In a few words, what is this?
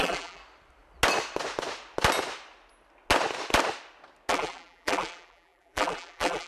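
pistol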